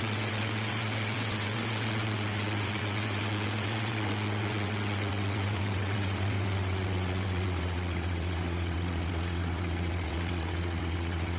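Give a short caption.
Spitfire Mk XIX's Rolls-Royce Griffon V12 engine running on the ground with its propeller turning, on an early run of the freshly installed engine in which it is not yet pulling its full revs.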